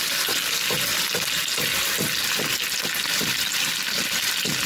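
Potato strips sizzling and crackling in hot mustard oil in a frying pan as sliced onions are added.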